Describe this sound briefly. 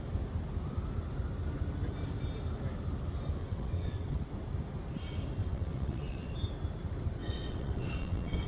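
Railroad turntable turning with a diesel switcher locomotive on its bridge: metal wheels squealing high and on and off over a steady low rumble.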